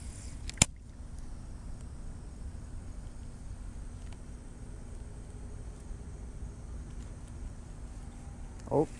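Outdoor ambience: a steady low rumble with a single sharp click about half a second in, then a man's short exclamation near the end.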